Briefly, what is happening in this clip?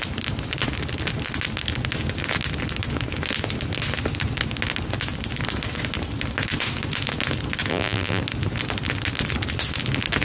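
Wood campfire crackling and popping: irregular sharp snaps over a low steady burning sound.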